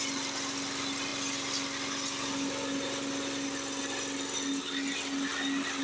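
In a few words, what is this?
diesel engine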